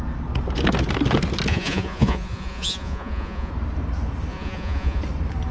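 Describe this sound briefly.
Scattered clicks and knocks of a fishing lure, rod and freshly landed snook being handled on a plastic kayak deck, over a steady low rumble.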